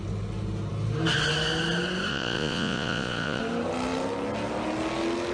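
Drag-racing cars launching off the line: the engines rev and pull away, their pitch rising steadily as they accelerate. A high tyre squeal comes in at the launch, about a second in, and fades after a couple of seconds.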